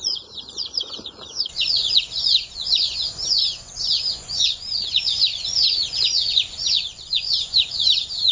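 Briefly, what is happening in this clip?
Many newly arrived baby chicks peeping at once.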